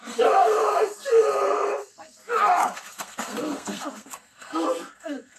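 Several people crying out and grunting with strain in a staged brawl: a run of drawn-out, wordless yells about half a second to a second each, with a few faint knocks between them.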